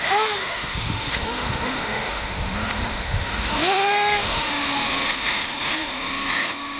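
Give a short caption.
Kyosho Nitro Blizzard's small .11 two-stroke nitro engine running, its pitch rising and falling over and over as the throttle is opened and closed, with steady stretches at a lower running speed in between.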